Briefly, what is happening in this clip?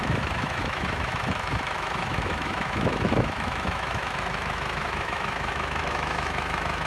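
Tractor engine idling steadily, with a few brief louder bumps now and then.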